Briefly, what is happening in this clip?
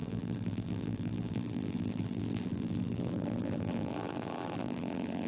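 Custom Honda Monkey's single-cylinder four-stroke engine running through an aftermarket silencer, idling.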